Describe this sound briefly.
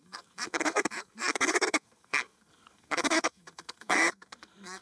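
Hand-blown duck call sounding hen mallard quacks to draw in circling ducks.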